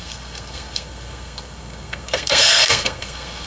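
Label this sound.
electric screwdriver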